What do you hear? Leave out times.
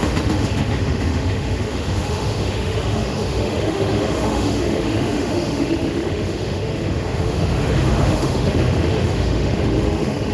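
Freight train of double-stacked intermodal well cars rolling past.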